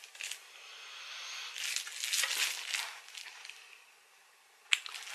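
Clear plastic wrapper on a hard lolly crinkling and crackling as it is handled and pulled off, with a short quiet gap and a single click near the end.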